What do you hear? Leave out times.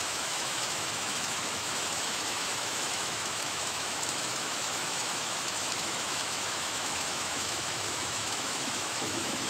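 Steady, even hiss like falling rain.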